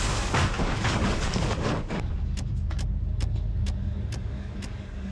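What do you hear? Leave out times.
Electric race car at speed, a loud rushing noise of road and wind.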